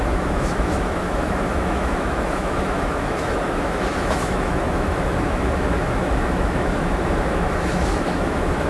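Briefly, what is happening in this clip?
Steady low road and tyre noise inside the cabin of a Tesla electric car driving slowly on a snow-covered street.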